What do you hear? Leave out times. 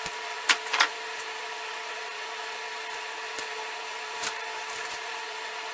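Workshop handling of a clamp and a wooden disc on a glued-up wood urn: scattered knocks and clicks.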